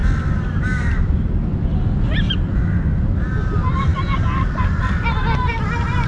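Crows cawing, mixed with children's voices and a steady low rumble over the microphone.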